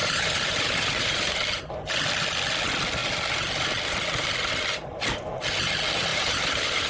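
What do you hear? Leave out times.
A large wood blank spinning on a lathe while a long-handled gouge cuts into it: a steady hissing scrape of steel on wood, with short breaks where the tool comes off the work.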